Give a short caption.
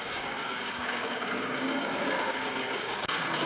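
Hornby OO-gauge GWR 0-4-0T tank locomotive running round the layout: the small electric motor whirs and the wheels rattle and tick steadily over the rails and track joints.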